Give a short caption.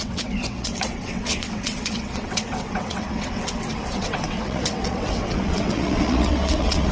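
Rabbit chewing leaves.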